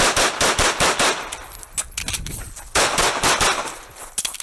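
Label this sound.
pistol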